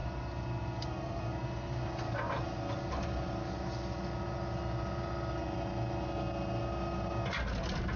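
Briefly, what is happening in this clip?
Excavator's diesel engine running steadily while it digs a ditch, with repeated sharp knocks and cracks from the digging, several times over.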